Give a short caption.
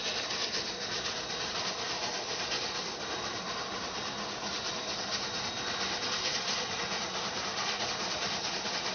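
Three-truck Shay geared steam locomotive hauling open narrow-gauge passenger cars upgrade.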